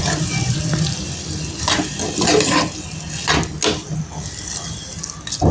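Spatula stirring and scraping chutney in a metal pan over a faint frying sizzle, with a few sharp scrapes against the pan between two and four seconds in and a dull knock near the end.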